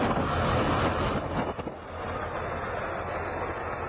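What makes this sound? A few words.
ship horn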